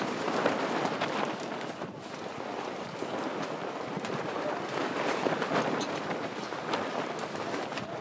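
Wind buffeting the microphone: a gusty rushing noise that swells and eases.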